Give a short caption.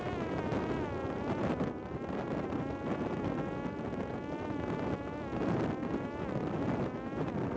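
Parrot Disco fixed-wing drone's electric pusher motor and propeller whining.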